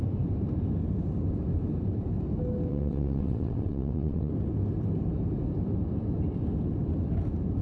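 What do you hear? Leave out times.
Airbus A320 jet engines at takeoff thrust heard from inside the cabin: a loud, steady roar through the takeoff roll and climb-out.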